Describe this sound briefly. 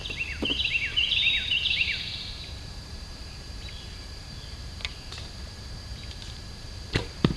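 Bow shots.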